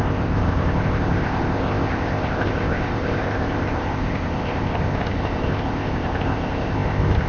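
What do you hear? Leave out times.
Tractor engine running steadily at raised throttle while working its front-end loader, lifting a bucket of manure and tipping it over a spreader.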